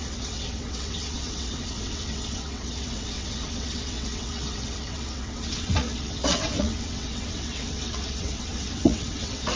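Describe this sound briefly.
Kitchen faucet running steadily into a sink as it is rinsed out.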